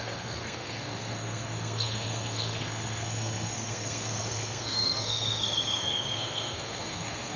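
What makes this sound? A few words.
insects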